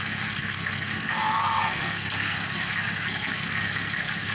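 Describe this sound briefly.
Nissan Patrol 4x4's engine starting.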